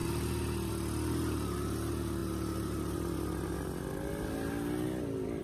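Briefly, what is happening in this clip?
Small motorcycle engine of a passenger tricycle running steadily under way, heard from the passenger seat.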